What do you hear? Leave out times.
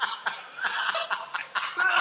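A group of men laughing hard together in loud, breathy bursts.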